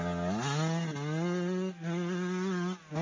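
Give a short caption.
Two-stroke dirt bike engines revving hard and unevenly, the pitch surging up and dropping back again and again, as the bikes fight for grip climbing a muddy slope.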